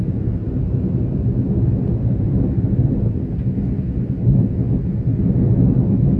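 Low, uneven rumble of wind buffeting a camcorder's built-in microphone in open desert.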